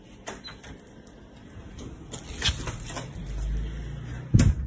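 Handling noise from a phone held against a sweater while the person carrying it moves: fabric rubbing, scattered small clicks, and a sharp knock near the end.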